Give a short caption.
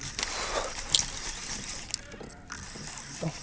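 Baitcasting reel being cranked under load, an uneven gear whir, as a hooked bass is reeled in.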